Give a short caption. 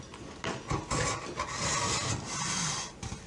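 A printed metal gift tin being handled and opened.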